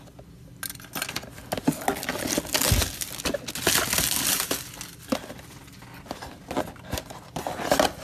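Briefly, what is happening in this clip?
Cardboard trading-card box being slit open and its lid worked loose.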